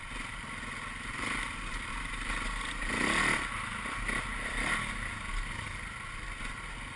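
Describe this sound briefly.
Dirt bike engine running on a trail ride, the throttle rising and falling over the terrain.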